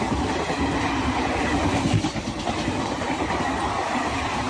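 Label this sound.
train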